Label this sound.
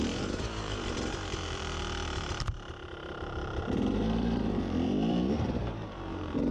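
motorcycle engine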